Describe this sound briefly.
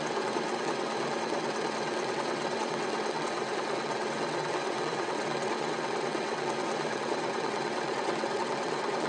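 W6 N1800 mechanical sewing machine running steadily at sewing speed, stitching a zigzag rolled hem in thin fabric. It runs smoothly and very quietly, a low even hum with no pauses.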